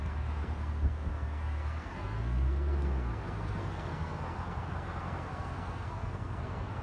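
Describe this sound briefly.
2016 Dodge Charger 392's 6.4-litre HEMI V8 with a muffler delete idling.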